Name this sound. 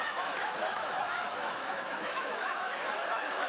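audience laughter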